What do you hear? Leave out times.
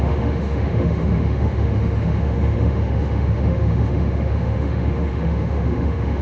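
Caterpillar C13 ACERT inline-six diesel of a 2009 NABI 40-SFW transit bus running at a steady, even note, heard from inside the bus.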